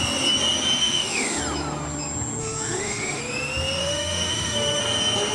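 Remote-controlled toy car's electric motor whining at high pitch. The whine drops steeply as the car slows about a second in, then climbs back as it speeds up again and holds steady.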